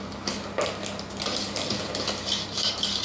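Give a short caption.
Wire whisk beating flour into a batter of eggs, sugar and melted butter in a plastic mixing bowl: a rapid run of light scraping ticks as the wires strike the bowl.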